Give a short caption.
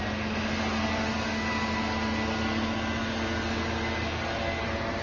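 Amtrak Northeast Regional Amfleet passenger coaches rolling past on steel rails, a steady loud rumble and rush of wheels, with a thin high whine that dips and rises a few times.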